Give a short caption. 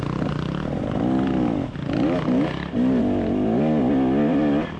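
Single-cylinder two-stroke engine of a KTM 250 SX motocross bike running under load.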